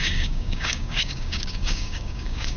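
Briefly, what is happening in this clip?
Sheet of printer paper being folded and creased by hand, with crisp crinkles and clicks of the paper.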